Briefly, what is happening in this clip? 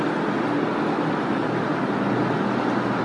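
Steady background noise: an even hiss with a faint low hum underneath, unchanging throughout, with no distinct events.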